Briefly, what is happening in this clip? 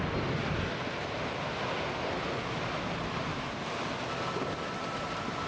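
Tornado winds blowing hard across the microphone, a steady loud rushing roar.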